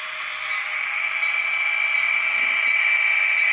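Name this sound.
model locomotive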